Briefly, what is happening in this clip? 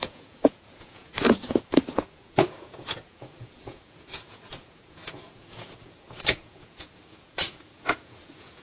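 Felt-tip marker on paper while colouring in: irregular short scratches and taps.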